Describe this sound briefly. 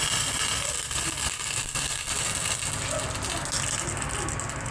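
Oil poured onto a red-hot lump of charcoal in a small steel bowl, sizzling and crackling as it bursts into smoke. This is the dhungar smoking step for a curry.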